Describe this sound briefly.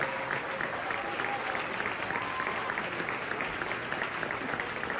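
Audience applauding steadily, with a few voices calling out over the clapping now and then.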